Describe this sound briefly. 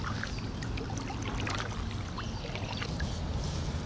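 Kayak paddle strokes: the double-bladed paddle dips and pulls through the water, with scattered small splashes and drips running off the blades, over a steady low rumble.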